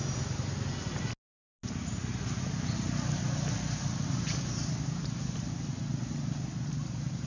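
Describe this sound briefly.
A steady low hum under an even hiss, with a few faint clicks.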